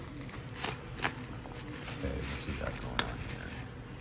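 Hands unwrapping a small honing shoe from bubble wrap on a workbench: light crinkling with a few sharp clicks and clinks of small metal parts, the sharpest about three seconds in.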